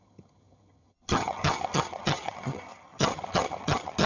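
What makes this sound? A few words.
pistol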